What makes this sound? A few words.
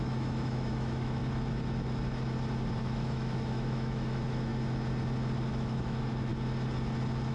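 outboard motor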